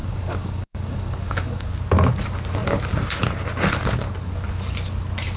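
Light clicks and rustles of bead bracelets and other jewelry being handled, with one sharper knock about two seconds in, over a steady low electrical hum. The sound drops out for an instant about half a second in.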